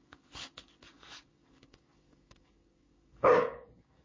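A dog play-fighting on a sofa gives one loud, short bark near the end, after a few faint soft noises.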